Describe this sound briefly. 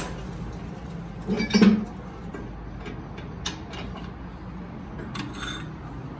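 Metal parts and tools clinking.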